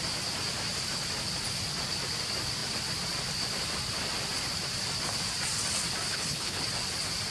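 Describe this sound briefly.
Steady, high-pitched drone of insects over a constant background hiss, with a few faint clicks.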